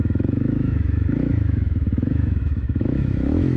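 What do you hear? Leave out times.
Honda CRF250 Rally's single-cylinder four-stroke engine through an aftermarket FMF Powercore 4 exhaust, loud, pulling along a dirt trail with the revs rising and falling over and over as the throttle is opened and closed.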